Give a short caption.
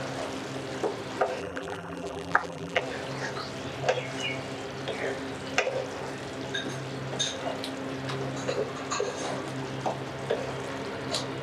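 Thick hog plum pickle sauce simmering in a non-stick wok, bubbling with soft pops while a wooden spatula stirs and scrapes through it, giving scattered small clicks. A steady low hum runs underneath.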